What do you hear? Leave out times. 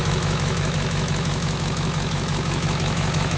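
Ford 7.3 Powerstroke turbo-diesel V8 idling steadily on its first run after the fuel system rebuild, with the typical diesel clatter; the owner hears an exhaust leak at an up-pipe.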